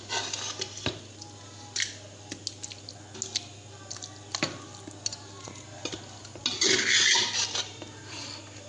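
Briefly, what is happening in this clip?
A metal spoon scooping thick beef masala and spreading it over rice in a hot pot: scattered clinks and scrapes of the spoon against the pots.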